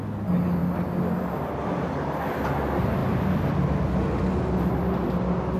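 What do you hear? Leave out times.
Street traffic.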